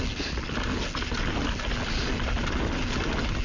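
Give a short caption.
Wind rushing over the microphone and tyres rolling over packed dirt as a Yeti mountain bike descends a singletrack at speed, a steady rushing noise broken by a few short knocks as the bike goes over bumps.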